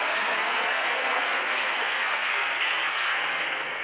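Spectators applauding, a dense, steady clapping that eases off slightly near the end.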